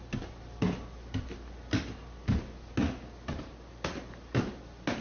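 Footsteps climbing a flight of stairs, a steady rhythm of thumps about two a second.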